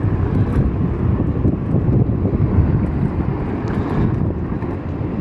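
Wind rushing over the microphone and tyre rumble from a moving battery-powered electric scooter: a steady low noise with no engine note.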